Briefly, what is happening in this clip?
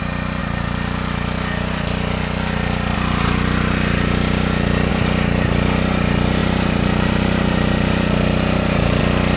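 Honda F300 mini tiller's small petrol engine running steadily under load as its rotary tines dig through soil, growing gradually louder.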